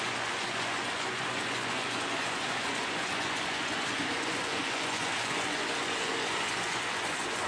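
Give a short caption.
Lionel O27 model trains running on three-rail tubular track: a steady rushing clatter of metal wheels on the rails, with a faint low steady hum underneath.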